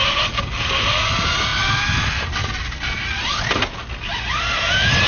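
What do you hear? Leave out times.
Kyosho Fazer Mk2 FZ-02L 1/10-scale electric RC car driving on pavement: its electric motor and gears whine, rising in pitch several times as it speeds up, over a hiss of tyres rolling on rough concrete and asphalt.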